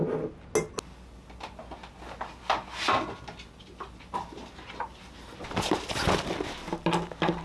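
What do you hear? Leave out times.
Light clinks and knocks of a spoon and dishes on a table.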